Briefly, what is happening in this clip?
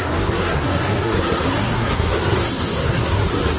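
Freight train tank cars rolling past: a steady rumble and clatter of wheels on the rails.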